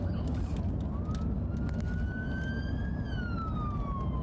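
Police car siren, a quick yelp at first, then one slow wail that rises for about two seconds and falls back. It is heard from inside a moving car over steady road rumble.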